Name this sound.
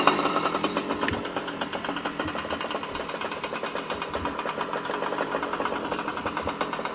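scooter engine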